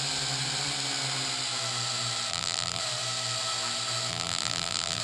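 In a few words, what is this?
quadcopter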